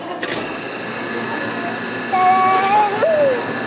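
Self-serve soft-serve ice cream machine dispensing: a clunk as the lever is pulled down about half a second in, then a steady whine from the machine as the soft serve is pushed out.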